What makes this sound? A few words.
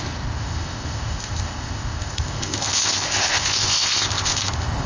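foil wrapper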